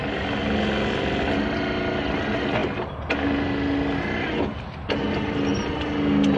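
Hydraulic pump of a 1:12 scale RC CAT excavator whining as the long boom and arm are worked, its pitch stepping up and down as the load changes. It stops briefly about three times, each time starting again with a sharp click.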